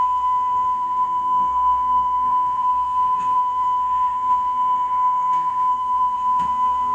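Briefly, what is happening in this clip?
A steady, unbroken high-pitched tone from a television's speaker during VHS playback that shows only a blank white screen, with a few faint ticks.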